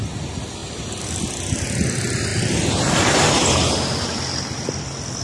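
A car passing close by, its noise swelling to a peak about three seconds in and then fading, over a steady rumble of wind on the microphone of a moving bicycle.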